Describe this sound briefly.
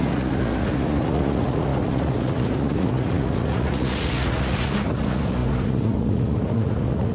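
Sport motorcycle engine at speed with heavy wind rush.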